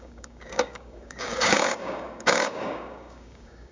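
Cordless impact driver with a 13 mm socket hammering a flanged metric bolt tight on a rock slider mount: one burst of about half a second, then a shorter burst as the bolt seats.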